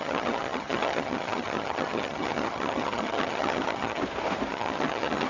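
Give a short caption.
Heavy rain beating steadily on a car's roof and windshield, heard from inside the cabin as a dense, unbroken patter.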